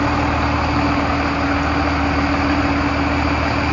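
Heavy diesel engine running steadily under load while a grounded barge is dragged free: an even low drone with one steady hum.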